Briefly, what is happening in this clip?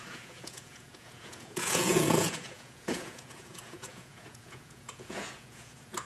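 Utility knife slitting packing tape on a cardboard box, with cardboard being scraped and handled.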